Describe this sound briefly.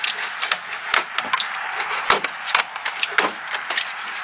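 Metal rear step of a Cricket RX5 golf cart being worked into its square bracket: irregular sharp clacks and knocks of metal on metal as it is jiggled into place.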